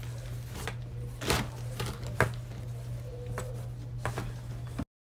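Soft rustles and a few light clicks from handling a velvet dress, over a steady low hum. The sound cuts off to dead silence about four and a half seconds in.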